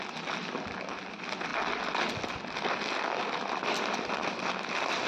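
Clear plastic garment bag crinkling and crackling as it is handled, twisted and pulled open by hand, with many irregular sharp crackles.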